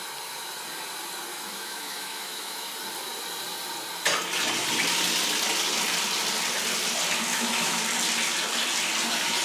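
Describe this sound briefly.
Water running hard from a fixture in a tiled bathroom.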